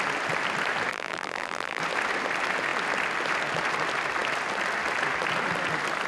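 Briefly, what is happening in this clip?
Steady, sustained applause from a seated audience clapping their hands.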